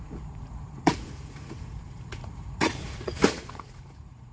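Steel harvesting chisel (dodos) on a long pole chopping into the base of an oil palm: sharp strikes about a second in, just before three seconds and again half a second later, with a lighter hit in between.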